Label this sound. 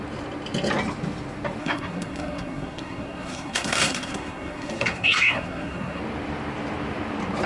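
budgerigar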